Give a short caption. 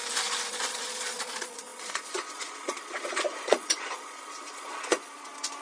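Groceries being put away by hand: packets rustling and items, drawers and a refrigerator door knocking and clicking.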